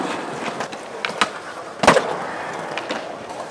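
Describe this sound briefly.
Skateboards on concrete: wheels rolling, with many sharp clacks of tails popping and boards landing, and grinds on a metal rail and a concrete ledge.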